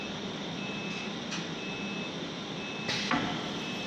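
CNC router machinery running with a steady hum and a faint high beep about once a second. There is a small click about one and a half seconds in, and just past three seconds a short hiss ending in a sharp clack.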